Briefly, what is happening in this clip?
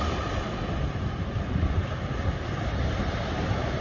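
Steady wind rumble buffeting the microphone.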